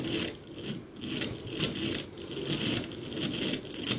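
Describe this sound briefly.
Metal balls rolling and clacking against each other and the glass inside a small test-tube Stirling engine as the tube rocks back and forth, giving a steady run of clicks and short rattles.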